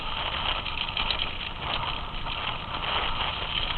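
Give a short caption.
Mountain bike rolling down a rocky dirt trail: tyres crunching over gravel and stones with irregular rattling knocks.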